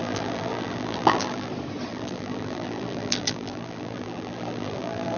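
Sharp metal clinks of a noodle strainer and tongs against a stainless-steel stockpot: one about half a second in, then two quick ones just past the middle, over a steady background hum.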